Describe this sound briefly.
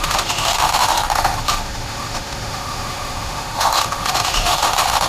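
LEGO Power Functions motor driving a Technic ball-lifting mechanism, a steady whir of gears and linkage.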